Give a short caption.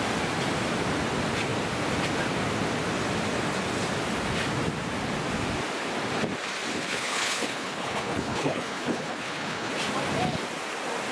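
Steady rush of ocean surf with wind blowing on the microphone.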